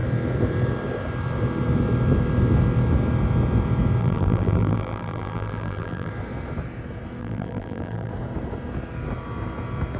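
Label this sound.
outboard motor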